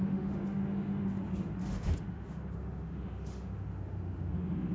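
Steady low hum, with a few light clicks and one sharp knock about two seconds in.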